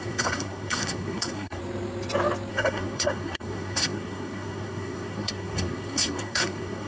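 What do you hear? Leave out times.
Metal utensils clicking and scraping on a stainless steel plate as onion filling is spread over bread, in scattered short knocks.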